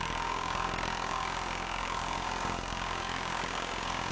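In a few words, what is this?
power tool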